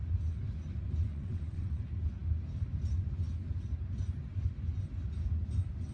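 Loaded coal hopper cars of a freight train rolling past: a steady low rumble with faint, irregular high clinks from the cars and wheels.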